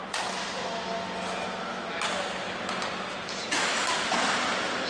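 Badminton rally: a shuttlecock struck back and forth by rackets, several sharp hits a second or so apart, the first the loudest.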